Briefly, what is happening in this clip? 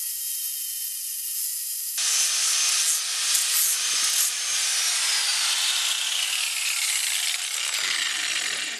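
Angle grinder with a flap disc grinding the chamfered edge of a steel club hammer head: a steady high whine with a hiss, broken a few times as the disc is lifted off the steel.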